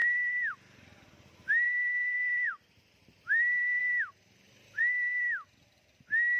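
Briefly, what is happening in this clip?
A person whistling to call a pet Javan myna back.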